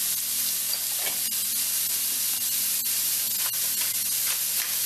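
Mushrooms and cauliflower frying in a hot pan: a steady sizzle, with a steady low hum underneath.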